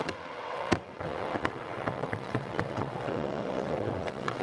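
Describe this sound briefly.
Skateboard wheels rolling over a concrete skatepark floor with a steady hiss, broken by many sharp clacks and knocks from the board.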